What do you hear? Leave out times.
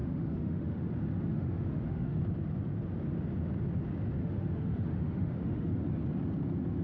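Boeing 737-800 on its landing rollout, heard from inside the cabin.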